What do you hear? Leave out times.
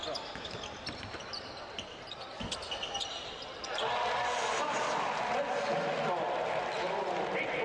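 Live court sound of a basketball game in an indoor arena: a basketball bouncing on the hardwood court amid players' and bench voices calling out.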